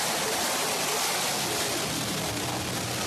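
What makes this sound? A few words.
race car engines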